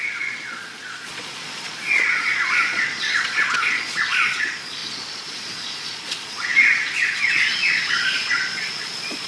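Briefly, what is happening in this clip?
Wild birds calling.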